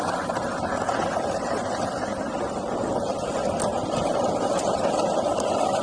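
Longboard wheels rolling over a tarmac path: a steady, rough rumble.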